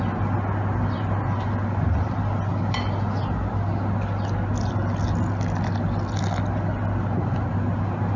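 Water poured into a well of flour in a glass mixing bowl, splashing lightly, with a single sharp clink about two and a half seconds in. A steady low hum runs underneath.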